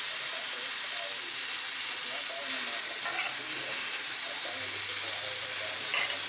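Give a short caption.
Food sizzling steadily in a hot frying pan, with a few light taps of the stirring utensil against the pan.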